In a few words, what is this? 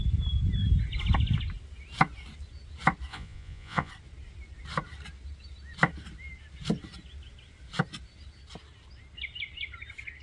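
knife chopping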